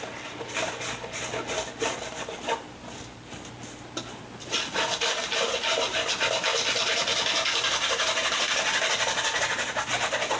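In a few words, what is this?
shaving brush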